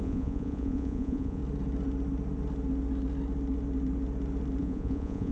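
Personal watercraft (jet ski) engine running steadily at low speed, a constant low hum with one steady tone.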